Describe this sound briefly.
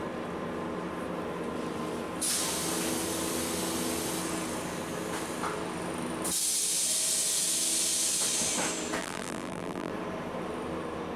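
Scania K230UB bus's nine-litre five-cylinder diesel idling, heard from inside the saloon.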